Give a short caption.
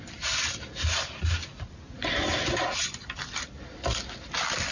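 Small paper cutouts and a clear plastic bag rustling as the pieces are gathered up by hand and slipped into the bag, in short, broken rustles.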